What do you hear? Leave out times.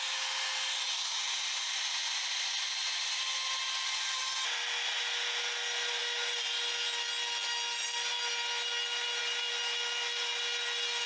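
Handheld trim router running at full speed and cutting into wood: a steady high motor whine over the rough hiss of the bit chewing through the boards.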